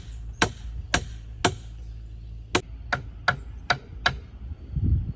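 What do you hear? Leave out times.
Claw hammer driving nails into wooden poles.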